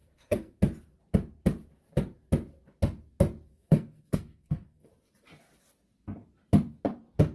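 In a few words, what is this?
hammer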